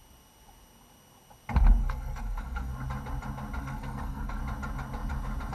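Light aircraft's propeller engine starting about one and a half seconds in with a sharp first burst, then running at low speed with a rapid, pulsing beat.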